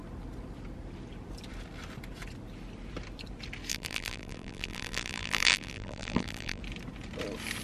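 Chewing of fries with crisp clicks, then the paper wrapper of a burger crinkling loudly as it is handled a little past halfway, with a thump just after. A steady low hum runs underneath.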